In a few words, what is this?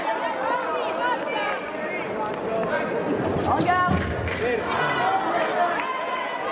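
voices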